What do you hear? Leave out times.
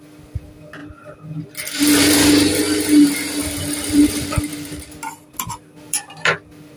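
Industrial lockstitch sewing machine stitching a dart in a blouse cup, in two short runs.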